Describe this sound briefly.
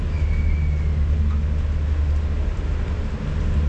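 Steady low mechanical hum and rumble of a detachable gondola's terminal machinery, heard from inside the cabin as it is carried slowly through the station.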